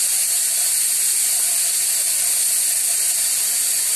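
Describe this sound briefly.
Steady hiss of compressed air venting from the air bearings of an air-bearing 3D printer gantry. Underneath it are a low hum and a faint whine as the carriage creeps along its ball screw.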